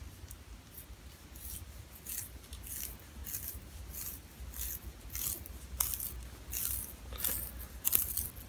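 A willow rod splitting into skeins as a wooden cleave is pushed down it: faint, short crackles of the wood tearing apart, sparse at first, then about two a second and louder from about five and a half seconds in.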